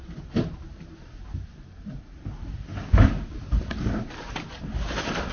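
Scattered knocks and handling noise, with a loud thump about two and a half seconds in and a stretch of scraping or rustling near the end.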